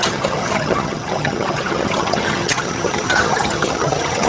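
Small waves lapping against the hull of a bass boat, a soft steady wash, with a faint click a little over halfway through and another near the end.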